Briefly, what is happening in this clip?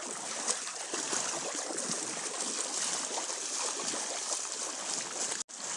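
Feet wading through ankle-deep floodwater, a steady sloshing and splashing with each step.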